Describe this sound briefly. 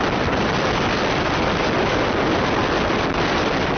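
Strong wind blowing across the microphone, a steady loud rushing, with rough sea surf breaking underneath.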